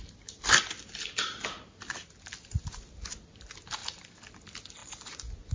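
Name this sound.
slime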